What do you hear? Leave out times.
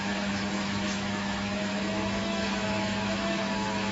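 A low, steady electrical hum, with fainter, slightly wavering tones above it.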